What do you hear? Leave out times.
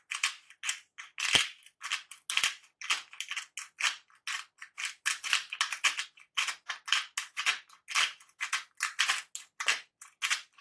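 Twist-top pink salt grinder grinding salt crystals.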